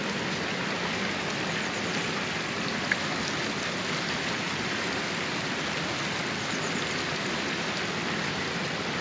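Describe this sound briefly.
Shallow, stony mountain river flowing and rippling over rocks and boulders: a steady wash of water noise.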